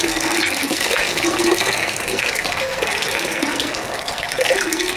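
Seawater draining through a fine hand net and splashing into the water of a storage tank, a steady stream that eases slightly toward the end.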